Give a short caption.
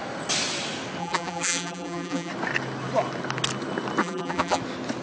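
A heavy road vehicle passes.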